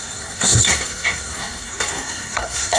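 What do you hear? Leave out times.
Chopped onion, garlic and green chillies sizzling in a frying pan while being stirred, with a steady sizzle and scattered scrapes and knocks of the stirring utensil on the pan.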